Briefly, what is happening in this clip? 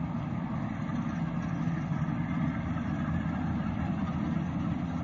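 An 88 hp combine harvester's engine running steadily with a low hum.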